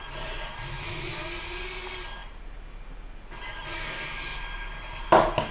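I-SOBOT toy humanoid robot's servo motors whirring in bursts as it moves its arms and body, pausing briefly in the middle. A single sharp knock near the end as it crouches down toward the table.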